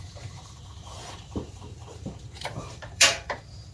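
Scattered faint clicks and light knocks, the sharpest a little after three seconds in.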